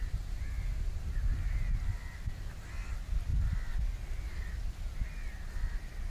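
Crows cawing over and over, about two harsh calls a second, over a gusty low rumble.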